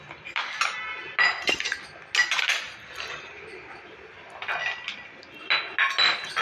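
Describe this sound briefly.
Stainless-steel kitchen utensils clinking.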